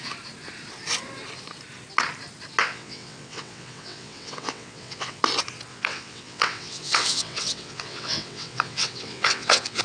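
Oversized women's high-heeled shoes clacking on concrete under a toddler's unsteady steps: sharp heel clicks at an uneven pace, sparse at first and coming faster near the end.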